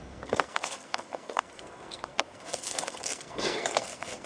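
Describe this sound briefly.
Aerosol spray can with a fat cap spraying chrome-silver paint in long hissing bursts.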